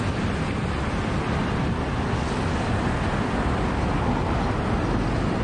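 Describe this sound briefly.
Steady road traffic noise from a busy multi-lane city avenue, vehicles passing continuously.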